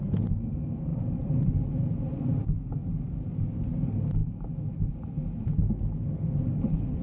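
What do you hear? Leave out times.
Rolling noise of a mountain bike on pavement: the steady hum of the tyres, whose pitch drifts slightly with speed, under wind rumbling on a bike-mounted camera's microphone. A few short knocks come from bumps in the path.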